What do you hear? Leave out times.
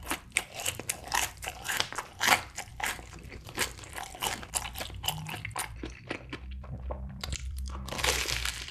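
Close-miked crunching and chewing of a corn dog coated in crushed Cheetos.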